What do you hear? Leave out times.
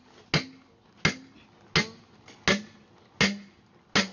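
Hammer driving steel shims between a foundation pier and the concrete slab.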